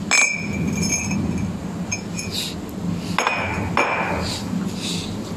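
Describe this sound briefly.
Laser-cut round steel tube being handled and knocked: several sharp metallic clinks, some ringing briefly, over a steady low machine hum.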